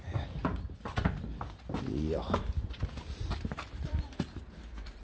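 A horse walking on a hard stable floor, its hooves knocking in an irregular clip-clop.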